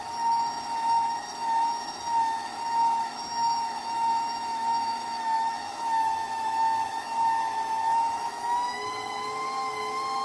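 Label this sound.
stand mixer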